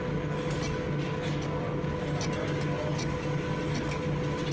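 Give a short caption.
1904 lathe running with a four-jaw chuck spinning: a steady mechanical hum and rattle from its drive and gearing, with a few sharp clicks.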